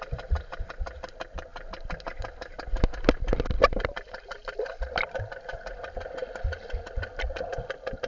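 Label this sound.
pool cleaner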